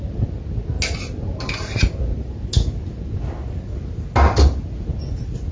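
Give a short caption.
A spoon scraping and tapping against bowls as thick yogurt is spooned out onto chicken in a stainless steel bowl: scattered light clinks and knocks.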